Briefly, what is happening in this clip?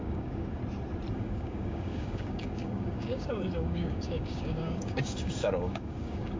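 Steady low rumble inside a car's cabin from the idling engine.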